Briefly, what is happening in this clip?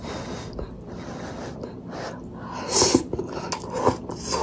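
Close mouth sounds of eating hot instant tonkotsu ramen noodles: chewing with many small wet clicks, and a few breathy blows on the noodles to cool them.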